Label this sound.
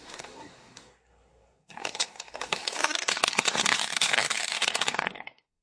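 beans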